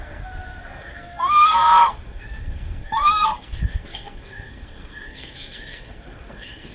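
Farm poultry calling: two loud, harsh calls about one and a half and three seconds in, each shorter than a second, then fainter short chirps from other birds.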